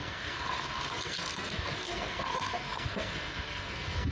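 A dog gnawing and chewing on food, heard as a run of small irregular crunches and clicks.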